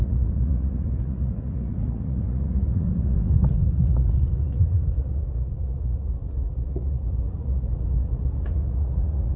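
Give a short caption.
Low, steady rumble of a Toyota Corolla's engine and tyre noise heard from inside the cabin while driving.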